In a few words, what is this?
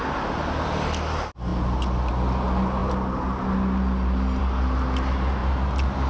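road traffic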